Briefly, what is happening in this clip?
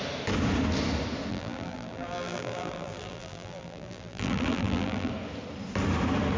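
Basketball bouncing on a hardwood gym floor, echoing in a large hall.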